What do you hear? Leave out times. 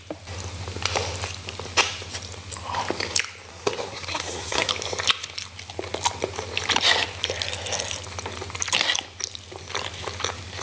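Close-miked eating sounds: wet chewing, lip smacks and many small irregular clicks as grilled chicken and rice are eaten by hand. A steady low hum runs underneath.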